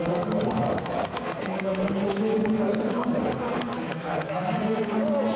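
Arena audience applauding and cheering, with hand claps close by, in reaction to a figure skater's score being shown.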